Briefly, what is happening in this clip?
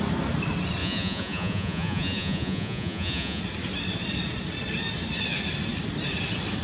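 Birds chirping in short, repeated high calls over a steady low hum.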